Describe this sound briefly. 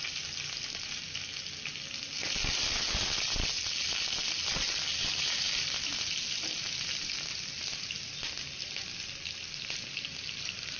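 Chopped onions sizzling in hot oil and ghee in a kadai.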